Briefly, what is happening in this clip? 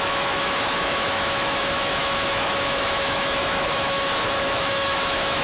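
RC flying wing's motor and propeller, heard from the onboard camera as a steady whine over loud rushing air.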